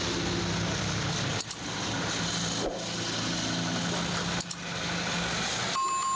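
A motor engine running loud and steady, with a low pitched hum.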